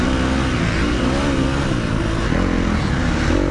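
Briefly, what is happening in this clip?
KTM 250 SX-F single-cylinder four-stroke motocross engine running under the rider, its pitch rising and falling with throttle changes as the bike is ridden on dirt.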